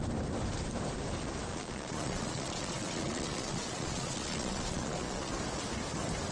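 Heavy rain falling steadily in a thunderstorm, a low thunder rumble fading away in the first second.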